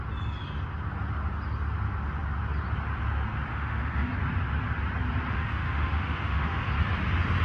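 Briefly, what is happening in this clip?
Outdoor ambience.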